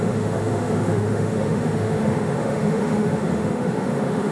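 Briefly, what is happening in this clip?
Propeller airliner's engines and propellers droning steadily, heard from inside the cabin during landing and the rollout on the runway.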